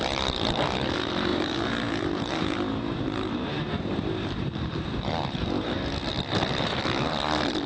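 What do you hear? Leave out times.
Motocross dirt bike engine heard from on board, revving up and down repeatedly through the gears as it is ridden around a dirt track, under a constant rush of noise.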